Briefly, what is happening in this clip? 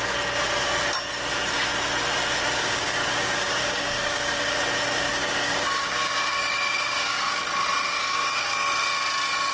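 Wood lathe running while a skew chisel shaves a spinning wooden pen blank.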